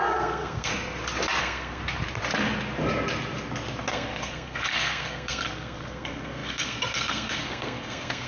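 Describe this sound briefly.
Homemade trike's chain and crank clicking and clinking as it is pedaled slowly and strains to move.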